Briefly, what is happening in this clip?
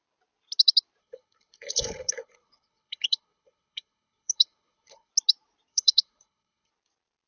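European goldfinches calling at a feeder: short, high chirps scattered throughout, with two brief bouts of buzzy twittering.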